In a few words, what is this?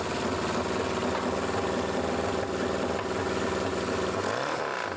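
motorcycle engine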